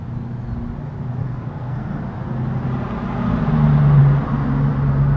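A motor vehicle on the street running with a low engine hum, growing louder about two and a half seconds in, then cutting off suddenly just before the end.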